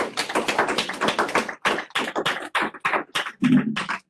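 A small group applauding, many quick hand claps overlapping, thinning out towards the end.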